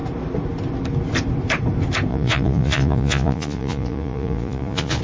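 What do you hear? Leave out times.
Kitchen knife chopping daikon radish, carrot and onion on a wooden cutting board.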